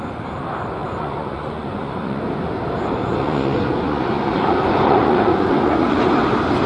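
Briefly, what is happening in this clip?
Boeing 787-9 airliner on final approach with its landing gear down.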